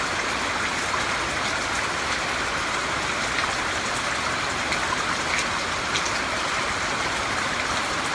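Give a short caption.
Steady rain falling, an even hiss with scattered individual drops ticking through it.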